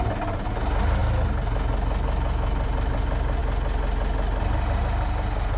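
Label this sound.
forklift engine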